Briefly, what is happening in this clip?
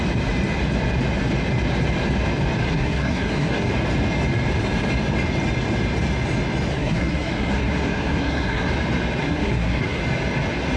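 Freight train of open-top wagons rolling past close by: a steady rumble and rattle of steel wheels on the rails, with a faint high ringing over it.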